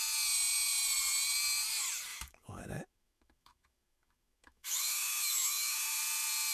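Small handheld electric mini drill whining at high speed as it bores LED holes into the plastic of a model kit. The whine dips and stops about two and a half seconds in, then the drill starts again about two seconds later and runs on until near the end.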